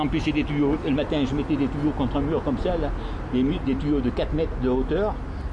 Lyon, Quai Raoul Carrie
On a dock near the Saone River, an old man telling how he came to Lyon.
France, 6 July 2011, 18:19